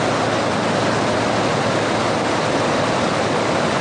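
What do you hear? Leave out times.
Rushing creek water pouring over boulders and small cascades.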